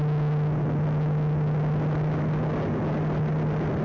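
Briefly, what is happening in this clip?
Electric motor and propeller of a 1.1 m Parkzone Spitfire model, heard from its onboard cockpit camera.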